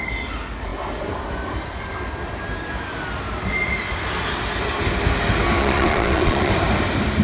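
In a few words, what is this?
freight train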